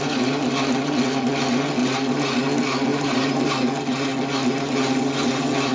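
Small metal lathe running at about 220 rpm with a cut knurling tool cutting a knurl into a 25 mm brass bar: a steady motor and gearing hum.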